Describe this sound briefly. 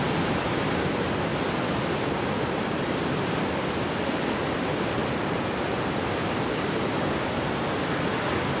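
Ocean surf breaking on a rocky shore, a steady, even rush of waves with no let-up.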